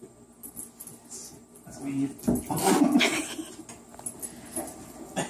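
A Shiba Inu puppy and a dachshund play-fighting, with dog vocal noises rising to a loud burst from about one and a half to three and a half seconds in, then scattered smaller noises.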